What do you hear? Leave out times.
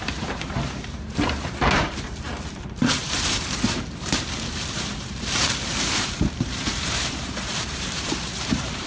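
Thin plastic shopping bag rustling and crinkling in irregular bursts as sneaker boxes are pulled out of it, with a few sharp knocks from the cardboard shoe boxes being handled and set down.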